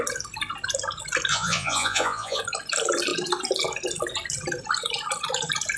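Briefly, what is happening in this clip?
Small waterfall spillway pouring into a koi pond: continuous, uneven splashing of falling water.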